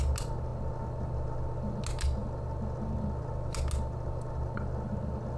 Sound effects > Objects / House appliances
OBJWrite-Blue Snowball Microphone Retractable Pen, Top, Clicking Nicholas Judy TDC
A retractable pen top clicking.
retractable-pen, Blue-Snowball, Blue-brand, click, top